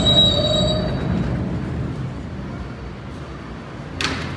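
R160 subway train braking to a stop: high wheel and brake squeal tones fade out in the first second or so, leaving a low rumble that slowly dies away, then a short sharp hiss of air near the end.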